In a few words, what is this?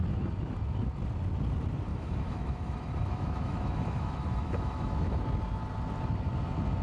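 motorcycle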